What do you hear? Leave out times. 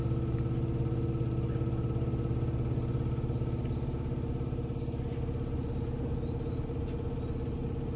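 Seibu 2000 series electric train car heard from inside, over its HB-2000 air compressor.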